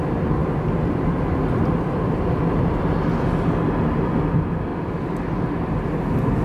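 Steady road and engine noise inside a moving car's cabin: a low rumble with tyre hiss, even in level throughout.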